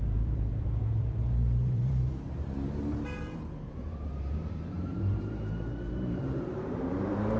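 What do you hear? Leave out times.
Supercars driving off one after another, their engines running and revving.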